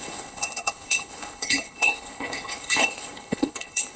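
Irregular light metallic clinks and taps as an FMF Megabomb exhaust header and its flange nuts are handled and loosely fitted by hand to a motorcycle's cylinder head. One clink rings briefly about two seconds in.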